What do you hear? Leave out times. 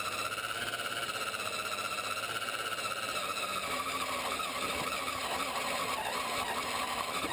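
Electric motor and gear drive of a scale RC Land Rover Defender 90 crawler whining as it drives.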